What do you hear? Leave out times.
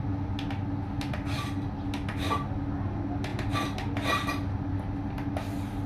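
Huina 1550 RC excavator's small electric motors and gearboxes whirring with a steady hum as it works its arm and bucket in sand.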